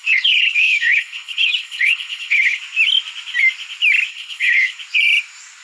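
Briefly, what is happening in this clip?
Creamy-bellied thrush singing.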